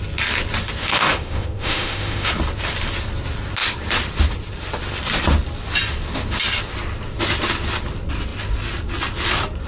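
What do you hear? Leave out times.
Plastic bubble wrap being crinkled and torn by hand as it is pulled off stainless-steel exhaust tailpipes: an irregular run of rustling with sharp crackles.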